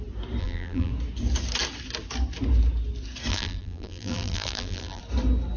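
Flat flexible ribbon cables being handled, rustling, with several short sharp clicks at irregular intervals.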